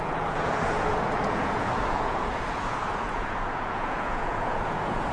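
Steady roadside traffic noise, a continuous rushing sound, with a low steady hum underneath.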